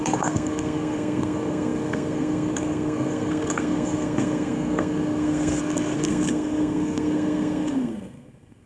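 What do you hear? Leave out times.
Small electric fan motor of a homemade air-conditioner unit running with a steady hum, with a few light clicks and taps over it.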